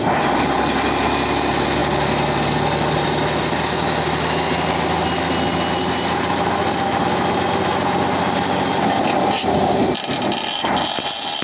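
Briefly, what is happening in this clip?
Mack Econodyne 300 diesel engine of a loaded dump truck pulling steadily, heard from inside the cab.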